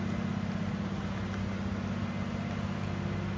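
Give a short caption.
Scania 730 heavy-haulage tractor unit's V8 diesel running steadily as it pulls away, a low drone that slowly fades as it moves off. Escort vehicles drive past after it, their engines and tyres on the wet road adding to the traffic noise.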